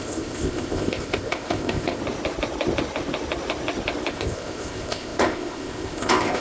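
Rapid light clinking, about seven a second, of a spoon stirring watermelon juice in a glass pitcher. It is followed by a sharp knock and a short scrubbing rush near the end.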